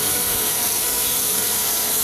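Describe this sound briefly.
Circular knitting machine running at speed.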